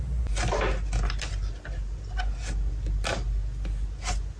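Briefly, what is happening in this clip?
Small plastic toy pieces being handled.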